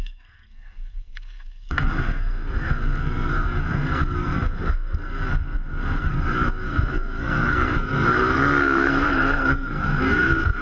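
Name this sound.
dirt bike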